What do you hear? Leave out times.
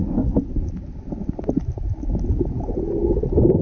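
Muffled underwater rumbling and gurgling of moving water picked up by a camera held underwater, swelling and dipping unevenly.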